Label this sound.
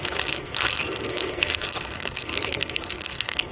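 plastic packaging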